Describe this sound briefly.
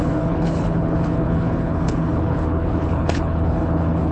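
Steady cabin drone of a Boeing 737-800 with its CFM56 engines running, heard from a forward seat: an even rush of noise under a constant low hum.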